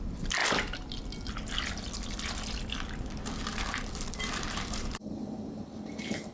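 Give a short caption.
Water splashing in a glass bowl.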